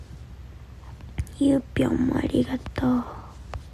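A young woman's soft, low voice for about two seconds from one and a half seconds in, murmured or hummed in short held notes rather than clear words, with a few small clicks around it.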